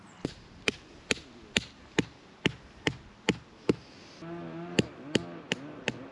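Tent pegs being hammered into the ground with a mallet: sharp, evenly spaced strikes at a little over two a second, with a short pause a little past halfway. A low wavering hum sounds during that pause.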